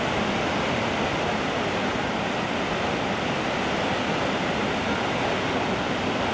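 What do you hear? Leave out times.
Gullfoss, a broad waterfall in two stages, with a loud, steady rush of heavy falling water.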